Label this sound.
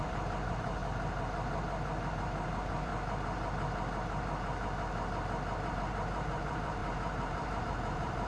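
diesel engine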